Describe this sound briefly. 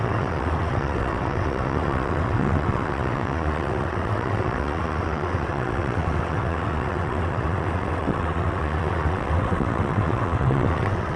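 Vehicle engine and tyres rumbling steadily while driving slowly along a snow-covered dirt road, with a few brief low bumps from the rough surface.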